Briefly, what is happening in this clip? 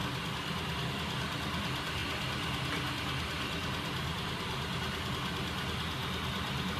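Home-built magnet crank mechanism driven by small 12-volt DC electric motors, running steadily with the hum of the motors and a fast, even clatter from the moving linkages.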